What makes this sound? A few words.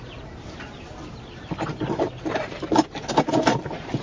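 chicken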